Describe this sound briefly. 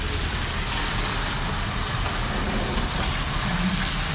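Steady noise of a 2016 Nova Bus LFSe battery-electric bus: an even hiss over a low hum, with no engine note.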